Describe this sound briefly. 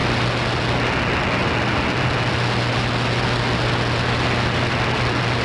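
Shortwave radio static: a steady, dense hiss from a software-defined radio receiver tuned to a weak shortwave broadcast, with a low steady hum underneath and no programme audio standing out.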